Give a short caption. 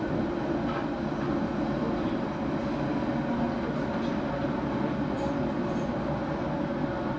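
Berlin S-Bahn electric train in motion, heard from inside the car: a steady rumble of wheels on the track with a few faint clicks.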